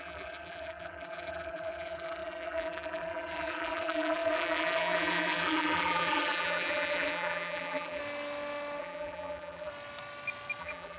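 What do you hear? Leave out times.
Radio-controlled HobbyKing SuperG autogyro making two low passes.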